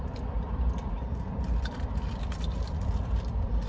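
Close-up eating sounds of crispy fried chicken: scattered crackles of the breaded skin being pulled apart and bitten, with wet chewing. Under it runs a steady low rumble.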